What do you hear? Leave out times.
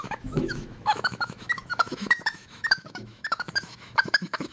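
Black-capped capuchin monkey vocalising.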